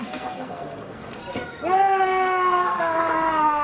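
A man's long, drawn-out vocal cries from the red-demon performer of the rite: a faint call near the start, then about two seconds in a loud held howl that slides slowly down in pitch. A single sharp click sounds just before the loud cry.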